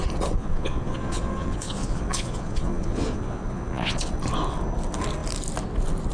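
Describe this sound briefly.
Close-miked biting and chewing of a flaky egg tart, the pastry crunching in many short crackles.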